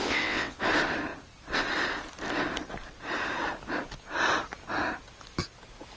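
Quick, heavy breathing close to a helmet-mounted microphone, one breath every half second to second. Two sharp knocks near the end, the second the loudest.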